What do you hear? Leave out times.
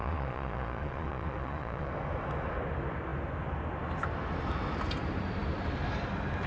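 Jet engine noise from a Boeing 737's twin turbofans as the airliner passes along the runway.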